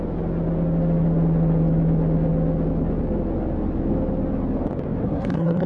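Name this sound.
drone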